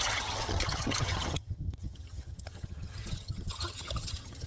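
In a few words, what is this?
water splashing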